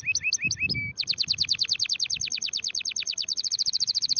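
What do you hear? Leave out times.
Domestic canary singing: long runs of fast, evenly repeated falling notes, changing to other trills and a few held whistled notes.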